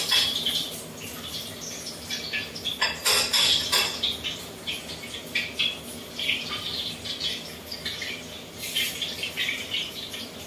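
Pans and metal utensils clattering at a kitchen stove while frying, with a quick run of sharp knocks about three seconds in and lighter clinks and scrapes between.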